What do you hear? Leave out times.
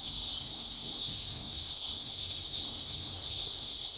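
A steady high-pitched hiss.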